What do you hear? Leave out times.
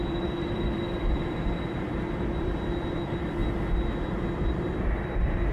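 Boeing 747-400 jet engines running at taxi power: a steady rumble with a constant hum and a thin high whine.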